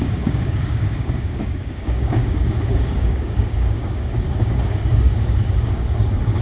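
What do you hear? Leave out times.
Passenger train rolling past, its wheels running on the rails.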